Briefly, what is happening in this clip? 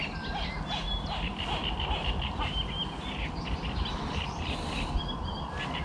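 Small birds chirping and singing in a string of short, high calls, faint, over a low steady rumble.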